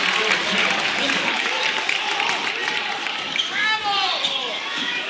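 Crowd noise and chatter in a school gymnasium during a basketball game, with a ball bouncing on the court and a few short high squeaks about three and a half seconds in.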